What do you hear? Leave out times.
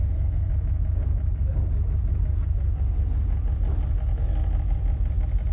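A steady low rumble with no distinct events standing out.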